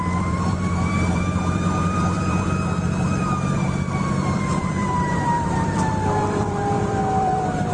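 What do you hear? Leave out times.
Fire engine siren wailing.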